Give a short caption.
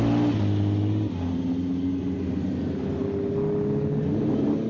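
The V12 of a 1975 Ferrari 365 GTB/4 Daytona in Group 4 competition trim, running at low speed with repeated throttle blips, its pitch rising and falling.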